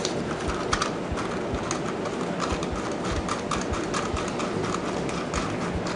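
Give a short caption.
Light, irregular clicking and tapping of a pepper mill kit's parts as the shedua-wood mill is handled and its top fitted on.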